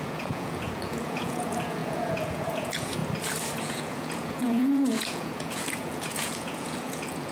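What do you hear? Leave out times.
Close-up chewing and small wet mouth clicks of a person eating rice with her fingers.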